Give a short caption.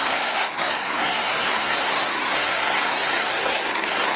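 Demolition derby cars' engines revving hard as the wrecked cars shove against each other, the revs rising and falling over a dense, steady din.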